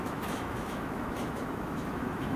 Hures-la-Parade, France - Tempest
This is the night I was almost died. In a terrible tempest, temperature falled to -13°C. I was sleeping outside because of the hiking, it was not intended to be so hard. Here is the moment in the first barn I found, after the tempest.
6 March, 05:30